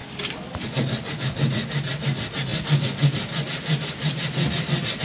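Hand pruning saw cutting through the woody stem of a young banyan fig (beringin) with quick, even back-and-forth strokes, starting about half a second in.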